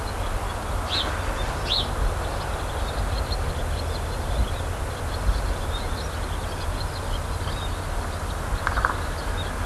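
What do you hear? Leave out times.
Outdoor ambience.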